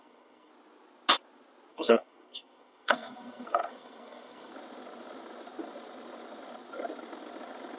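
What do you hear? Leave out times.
A few sharp clicks and knocks.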